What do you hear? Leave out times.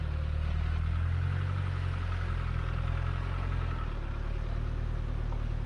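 Mahindra Thar's engine running as the 4x4 is driven along a rough, muddy forest track.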